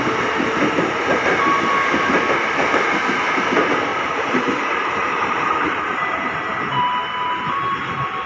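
KRL commuter electric multiple unit running past along the platform, wheels clattering over the rails, fading slowly as its last cars go by. A few short high tones sound near the end.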